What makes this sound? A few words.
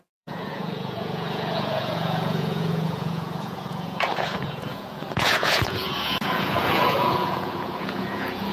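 vehicle engine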